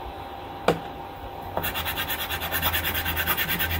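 A single sharp tap about a second in, then water-dipped sidewalk chalk scribbling on printer paper in quick back-and-forth strokes, about seven a second, colouring in a square.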